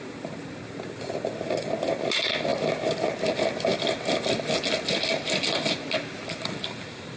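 A lemon half being twisted and pressed against a plastic reamer juicer: a run of rubbing, grinding strokes, about three or four a second. They start about a second in, are loudest just after two seconds, and fade out near the end.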